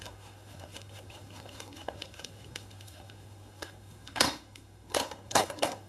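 Light, irregular clicks and taps over a steady low hum, with a few louder sharp clicks in the second half.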